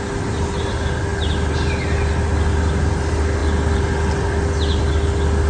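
A steady low rumble that grows a little louder after about a second, with a few short chirps from birds above it.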